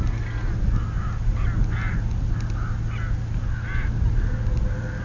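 Birds calling over and over, short calls several a second, over a steady low rumble of wind on the microphone.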